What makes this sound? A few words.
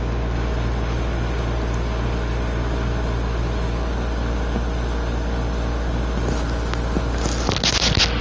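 handling noise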